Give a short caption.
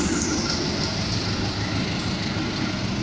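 A GE CC 203 diesel-electric locomotive running light with no train behind it, its diesel engine droning steadily as it comes toward the platform.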